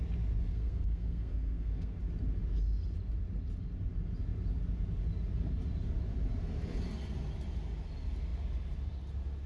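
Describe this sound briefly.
Car driving slowly, heard from inside the cabin as a steady low rumble of engine and road.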